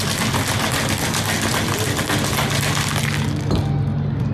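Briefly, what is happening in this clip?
Ice cubes rattling rapidly inside a stainless steel cobbler cocktail shaker being shaken hard.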